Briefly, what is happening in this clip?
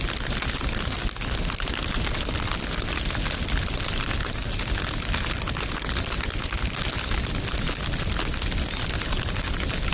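Steady rain: a dense, even patter of many small drops falling close by, with no let-up.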